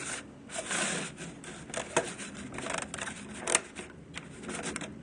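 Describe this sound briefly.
LEGO plastic bricks and beams being worked loose by hand: scattered sharp clicks and short scraping of plastic on plastic.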